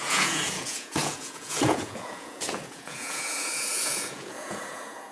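Handling noise from a cardboard faucet box: a few sharp knocks and scrapes in the first three seconds, then a longer hissing rub lasting about a second.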